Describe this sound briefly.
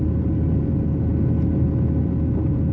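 Boeing 737-800 cabin noise in the climb after takeoff, heard from a window seat behind the wing: a loud, steady roar of the CFM56 jet engines and rushing air. Over it, faint whining engine tones drop out and return.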